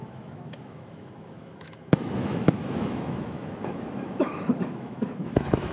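Aerial firework shells bursting: a sharp bang about one and a half seconds in and a second one just after, with a lingering echo, then a run of crackling pops near the end.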